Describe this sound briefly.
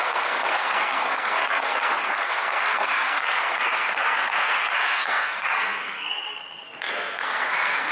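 Spectators applauding a won point in a table tennis match.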